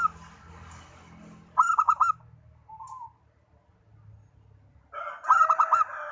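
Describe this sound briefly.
Zebra dove singing.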